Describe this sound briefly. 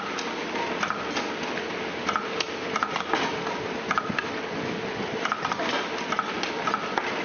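Heidirose HD S01 CD/DVD sorting machine running: a steady motor hum under irregular clicks and clatter from its belts, rollers and the plastic discs passing through.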